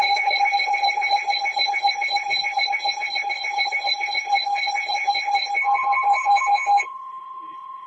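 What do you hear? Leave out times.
Several NOAA weather radios sounding their alert beeps at once for a flash flood warning.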